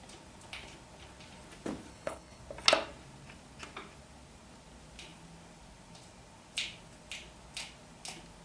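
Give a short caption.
Scattered sharp metallic clicks and knocks as a pry bar works at the seam between a BMW N54 engine block and its bedplate.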